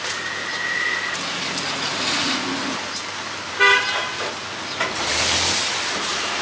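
A vehicle horn toots briefly about three and a half seconds in, over street traffic noise that grows louder from about four and a half seconds in.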